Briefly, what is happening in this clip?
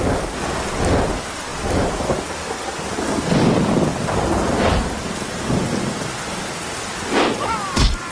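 Heavy rain falling steadily, with thunder rumbling low and several sharp cracks scattered through.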